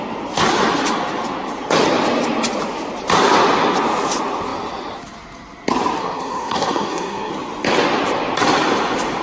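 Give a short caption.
Tennis ball struck back and forth with rackets and bouncing on an indoor hard court in a steady rally, each hit echoing through the hall.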